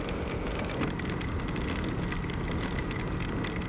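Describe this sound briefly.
Bajaj Pulsar NS200 motorcycle engine running steadily at cruising speed, mixed with loud, even wind and wet-road rush.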